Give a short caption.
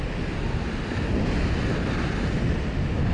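Wind buffeting the microphone over the steady wash of small waves breaking on a sandy beach.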